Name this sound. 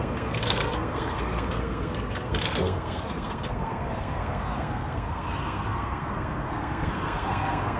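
coins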